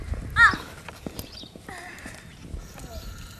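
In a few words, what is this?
horse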